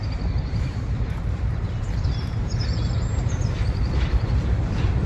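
Low rumble of a diesel-hauled train approaching in the distance, growing slightly louder towards the end, with a bird chirping a few times above it.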